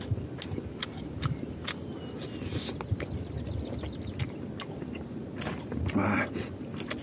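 Close-up eating sounds of rice eaten by hand: open-mouthed chewing with a run of sharp, wet lip-smacking clicks. A louder, longer mouth sound comes about six seconds in.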